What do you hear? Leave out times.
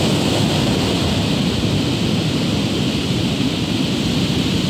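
Rough surf breaking and washing onto a sandy beach: a steady rushing noise that swells a little a few times, with wind on the microphone.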